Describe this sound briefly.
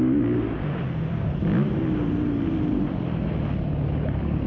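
Yamaha YFZ450R quad's single-cylinder four-stroke engine under racing throttle.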